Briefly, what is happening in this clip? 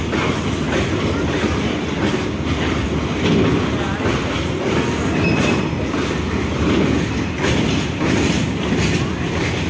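Goods train of open box wagons rolling past, a steady rumble with a running clickety-clack of wheels over rail joints.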